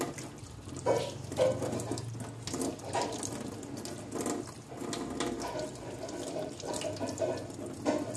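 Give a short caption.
Kitchen tap running into a stainless steel sink while hands rinse and rub raw meat under the stream: a steady rush of water broken by irregular splashes as the meat is turned and handled.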